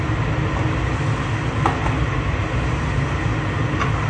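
Steady low hum and hiss of kitchen background noise under a simmering curry, with a faint knock about two seconds in and another near the end, as a wooden spatula touches the wok.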